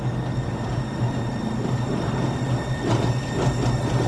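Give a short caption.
Bayerische Zugspitzbahn rack-railway train running with a steady low hum.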